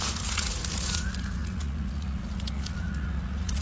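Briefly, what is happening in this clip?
Dry leaves crackling and rustling in scattered small clicks over a low steady hum.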